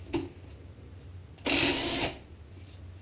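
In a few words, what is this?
power driver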